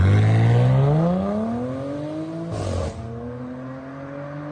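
Audi A7 3.0 TFSI's supercharged V6 launching hard from idle, its exhaust note climbing steadily in pitch for nearly three seconds. It upshifts with a short blip and drop in pitch, then pulls again, fading as the car drives away.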